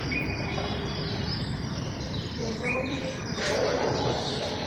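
Steady outdoor background noise with a few short bird chirps.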